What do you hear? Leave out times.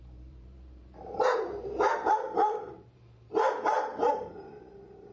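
Dog barking in quick clusters.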